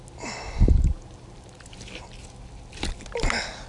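Close handling noises from a hand working a trout in a rubber-mesh landing net: a heavy low bump about half a second in, then two short sharp knocks near the end.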